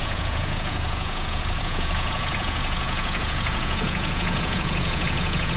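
Honda Fit GD3's 1.5-litre four-cylinder engine idling steadily with the air-conditioning compressor running, under a fast light ticking. The compressor gives a slight rumble, which the owner takes for a worn compressor rather than an overcharge of refrigerant.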